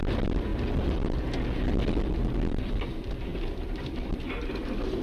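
Steady road noise of a car driving on a wet, slushy highway, heard from inside the car: a low rumble with tyre hiss and a few faint ticks.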